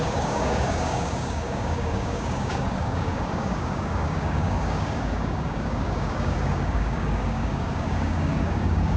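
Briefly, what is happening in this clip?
City street traffic: cars driving past on the road beside the sidewalk.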